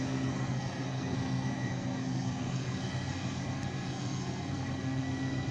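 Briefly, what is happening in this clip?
Self-propelled forage harvester chopping maize: its large engine runs steadily under full load, a continuous heavy drone with a steady high whine over it, with the tractor pulling the silage wagon running alongside.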